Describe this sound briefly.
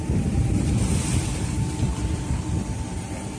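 Wind rumbling and buffeting on the microphone over a faint steady mechanical hum, with no speech.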